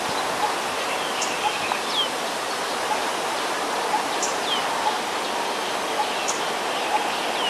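Small birds calling, short high chirps and brief falling notes repeating every two to three seconds, over a steady outdoor hiss of park ambience.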